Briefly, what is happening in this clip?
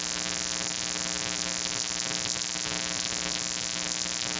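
Steady electrical buzz: an unchanging hum with many even overtones under a strong high hiss, with no change in level and no speech.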